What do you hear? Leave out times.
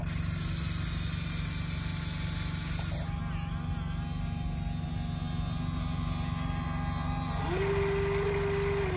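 Radio-controlled excavator's electric motors and gearboxes whining under a steady low hum, the whine changing pitch and starting and stopping in stretches as the boom, arm, bucket and swing are worked in turn while it digs and swings a load over the truck.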